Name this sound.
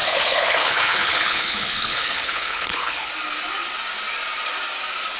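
model train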